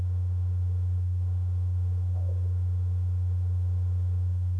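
Loud, steady low hum of electrical interference in the recording, unbroken and unchanging.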